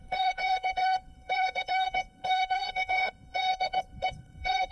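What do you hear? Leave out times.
Morse code sent as a single steady beep tone, keyed on and off in quick short and long elements grouped into letters with brief gaps between them.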